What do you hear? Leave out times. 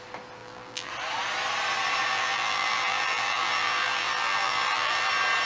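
Electric heat gun being used to force-dry primer. A few clicks come first.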